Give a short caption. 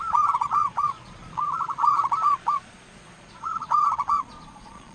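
Zebra dove (perkutut) cooing over and over.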